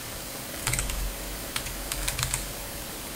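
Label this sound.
computer keyboard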